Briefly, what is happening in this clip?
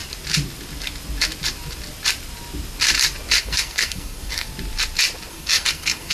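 GAN 460 M 4x4 speedcube being turned fast during a timed solve: irregular bursts of rapid plastic clicking and clacking as the layers snap round, with brief pauses between bursts.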